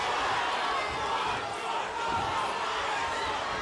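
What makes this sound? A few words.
crowd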